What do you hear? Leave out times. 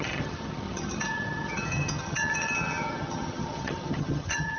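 Metal tube wind chime struck irregularly by the storm wind, about half a dozen times, its clear overlapping tones ringing on over a steady rush of wind.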